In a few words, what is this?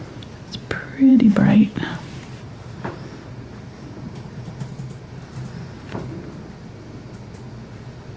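voice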